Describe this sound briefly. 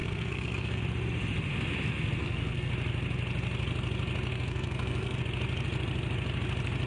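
1991 Harley-Davidson Electra Glide's 1340 cc Evolution V-twin, exhausting through an aftermarket fish-tail silencer, running under way.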